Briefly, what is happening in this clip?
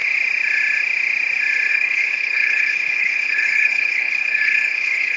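Night chorus of crickets and frogs.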